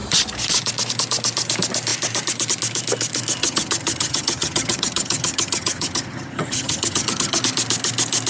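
Hand trigger spray bottle squeezed rapidly over and over, each pull a plastic click with a short hiss of engine degreaser spraying out. It runs at several pulls a second, with one brief pause about six and a half seconds in.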